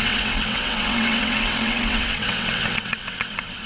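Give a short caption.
Racing kart engine heard from on board the kart, running steadily at speed in a pack of karts.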